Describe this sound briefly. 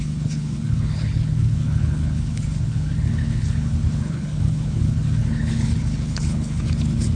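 A motor running steadily with a low, even hum, and a few faint clicks from hands handling a threaded plastic fitting and Teflon tape.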